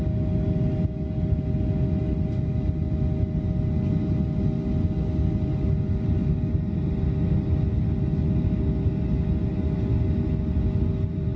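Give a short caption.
Airplane engines running at takeoff power: a loud, steady rumble with two held engine tones over it.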